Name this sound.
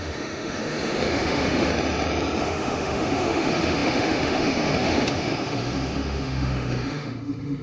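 lighter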